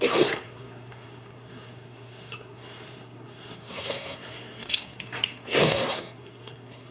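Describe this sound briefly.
A child slurping instant noodles off chopsticks.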